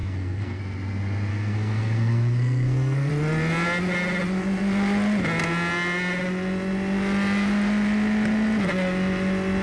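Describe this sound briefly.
Onboard sound of a Formula 3 single-seater's engine at racing speed. Its pitch steps down through quick downshifts under braking, climbs as the car accelerates out of the corner, and holds high and steady on the straight with brief dips at each upshift.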